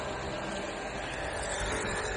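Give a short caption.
City street traffic.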